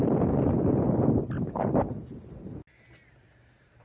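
Wind blowing hard across the microphone on the open deck of a sailing catamaran: a loud, rough rush. It cuts off suddenly a little under three seconds in, leaving a faint interior hush.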